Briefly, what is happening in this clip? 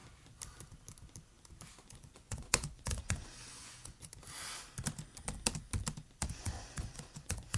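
Typing on a computer keyboard: a rapid, irregular run of key clicks.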